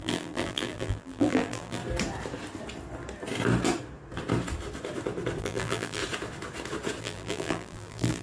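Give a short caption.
A taped cardboard parcel being cut and picked open with a hand cutting tool.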